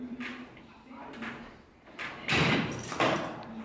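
Cable machine in use for single-arm reverse curls: a short hum from the cable and pulleys with each rep. About two and a half seconds in, a louder clatter of the machine lasts about a second.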